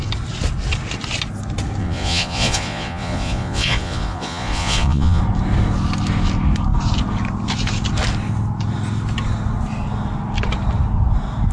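Scattered clicks and scrapes over a low rumble, from a bicycle wheel clogged with mud being worked loose by hand. There is a sharp click about three and a half seconds in and a duller thump about five seconds in.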